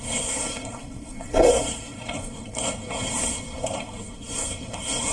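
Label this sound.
mixing bowl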